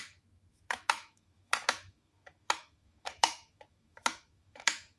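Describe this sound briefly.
Plastic clicking and rattling of a LEGO Technic joystick linkage being worked by hand, driving the orange levers of a LEGO remote.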